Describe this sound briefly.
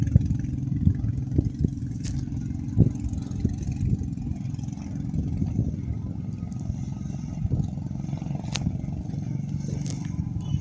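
Motorcycle engine running steadily at riding speed, a low even rumble, with scattered clicks and rattles over a rough gravel track.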